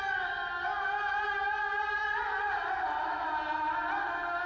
Istanbul - Istambul, mosqué bleue. Appel à la prière 10 mai 2007